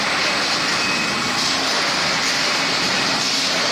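Loud, steady machinery noise, an even rushing drone with no clear rhythm, from a wire-hanger plastic coating line running.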